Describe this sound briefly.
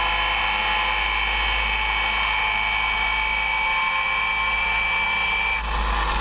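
Arrma Typhon 6S RC buggy running at speed, its brushless electric motor and gears whining in a pitch that rises and falls with the throttle.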